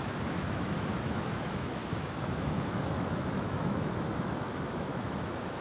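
Rough sea surf breaking and washing up a sandy beach, a steady rushing noise without let-up, with wind on the microphone.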